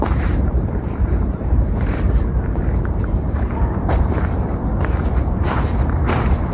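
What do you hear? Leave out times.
Footsteps of someone walking outdoors, over a steady low rumble of wind on the microphone.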